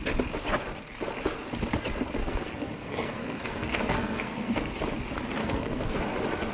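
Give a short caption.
Giant Trance E+3 electric mountain bike being ridden along a rough trail: a steady rush of tyre and wind noise with frequent clicks and knocks as the bike rattles over bumps.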